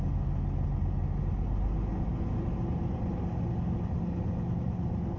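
Mercedes-Benz truck's diesel engine running steadily while the truck is being emptied, with a higher hum joining about one and a half seconds in.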